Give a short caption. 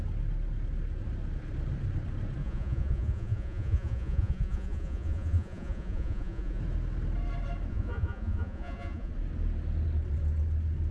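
Jeepney engine running with a steady low rumble and road noise, heard from inside the moving jeepney.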